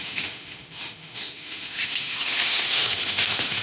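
Leaves and stems rustling and crackling as foliage is pushed aside by hand, louder in the second half.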